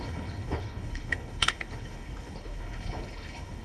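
A few light clicks and taps of a small T6 Torx driver on the screws holding the circuit board of a TomTom Rider 400 sat nav as they are loosened, with the sharpest click about one and a half seconds in.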